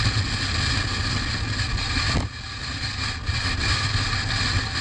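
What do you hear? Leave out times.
Motorcycle running at highway speed, with wind rushing over the helmet-mounted microphone and road noise.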